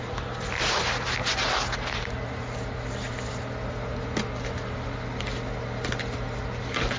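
Rustling and scraping from a handheld phone being moved against bedding and a furry blanket, loudest for a second or two about half a second in, with a few sharp clicks later, over a steady low hum.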